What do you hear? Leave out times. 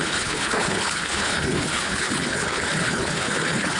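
Steel pan of spicy dry-pot seafood and vegetables sizzling over its tabletop burner, a steady hiss.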